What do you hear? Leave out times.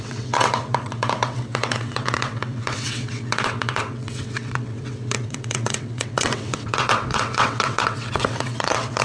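Fingers and nails tapping and scratching on the plastic case of a Suave deodorant stick: irregular sharp taps, some in quick runs, with short stretches of scratchy rubbing.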